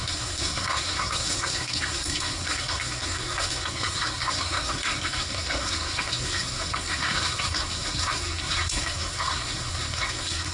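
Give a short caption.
Chicken wingettes deep-frying in a pan of hot oil: a steady sizzle with frequent crackling and a handful of sharper pops.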